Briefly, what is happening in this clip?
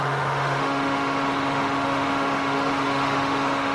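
Detroit Diesel engine running steadily, powering a sawmill's circular saw and carriage.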